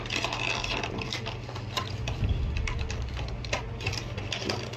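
Plastic toy packaging being handled: irregular clicks, ticks and crinkles as an action figure is worked free of its blister tray and twist ties.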